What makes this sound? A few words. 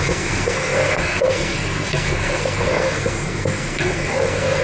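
frying meat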